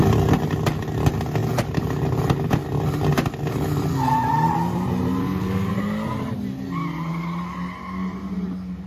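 Drag-race Chevrolet Chevette's engine held at high revs on the start line with sharp crackling pops. About three and a half seconds in it launches and pulls away, its pitch sweeping up and dropping through the gear changes and growing fainter down the strip.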